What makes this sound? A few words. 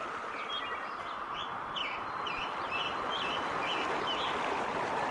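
stream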